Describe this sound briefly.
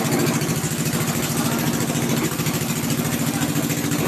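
Engine of a small walk-behind double-drum road roller running steadily.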